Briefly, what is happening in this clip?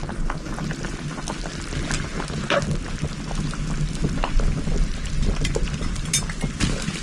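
Pork boiling in an aluminium pot over a wood fire, the water bubbling steadily, with scattered clinks and scrapes of a metal ladle against the pot as pieces are lifted out.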